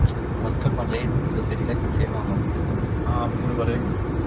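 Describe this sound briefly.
Car cabin noise while driving: a steady low rumble of engine and tyres on the road, with a few sharp clicks scattered through it.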